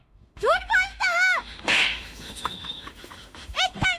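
A girl's high-pitched voice in a few short bursts, then about two seconds in a single sharp, noisy swish or crack, and her voice again near the end.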